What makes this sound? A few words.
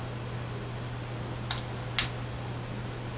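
flashlight switch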